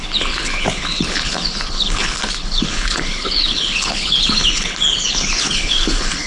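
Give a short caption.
Footsteps at walking pace.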